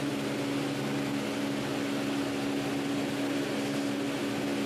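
Steady mechanical hum: a constant low drone over an even hiss.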